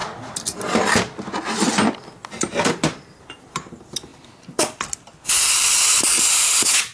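Metal clicks and clinks of a valve spring compressor and valve spring parts being handled on a workbench, then a loud, steady spray hiss lasting about a second and a half.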